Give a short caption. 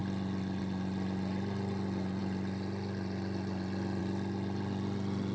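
Straight-piped Lamborghini Aventador's V12 idling steadily.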